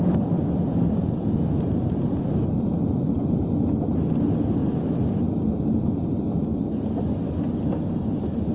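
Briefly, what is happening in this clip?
Cabin noise of an Airbus A380-800 taking off, heard from inside the cabin: its four turbofan engines at takeoff thrust and the airflow make a steady, loud, low rumble through the takeoff roll and into the initial climb. The rumble eases slightly later on.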